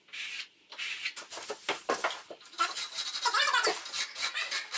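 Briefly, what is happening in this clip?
Plasterer's steel trowel scraping and squeaking across a freshly plastered wall in irregular strokes as the surface is flattened and polished.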